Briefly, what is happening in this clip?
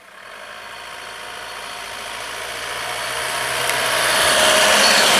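Pickup truck driving past close by.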